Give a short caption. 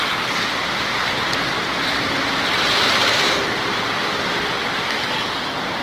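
Steady road-traffic noise, swelling and fading as vehicles pass.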